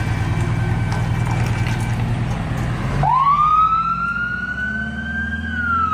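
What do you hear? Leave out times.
A 1992 Seagrave fire engine's diesel engine running hard as the engine pulls out and away.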